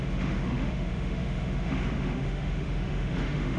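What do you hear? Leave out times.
John Deere 3046R compact tractor's diesel engine running steadily.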